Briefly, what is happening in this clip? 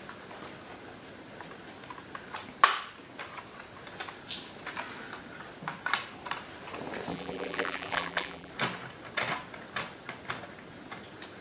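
Irregular light clicks, taps and knocks of small plastic model railway rolling stock being handled on the layout.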